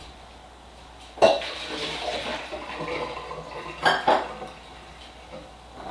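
Dishes and cutlery clattering: a sharp clatter about one and a half seconds in, a couple of seconds of rattling after it, then two quick knocks close together.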